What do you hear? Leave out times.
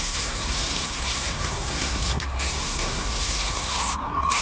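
Aerosol spray paint can hissing steadily, broken by short pauses.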